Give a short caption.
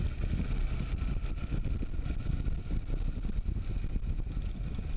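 Two-stroke engine of a Soviet IZh motorcycle running steadily while riding, heard from a bike-mounted microphone, with heavy low wind rumble on the microphone.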